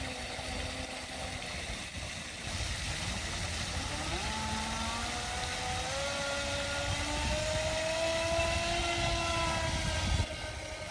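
Radio-controlled speed boat's motor whining across the pond. Its pitch sweeps up about three and a half seconds in as the boat speeds up, then holds high. Wind rumbles on the microphone throughout.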